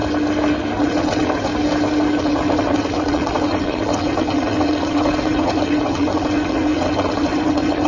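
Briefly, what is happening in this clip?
Aquarium pump running with a steady, unchanging hum over a constant bubbling and trickling of water.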